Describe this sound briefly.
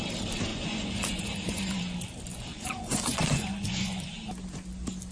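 Small bell on a feather wand cat toy jingling in short bursts as a cat bats at it.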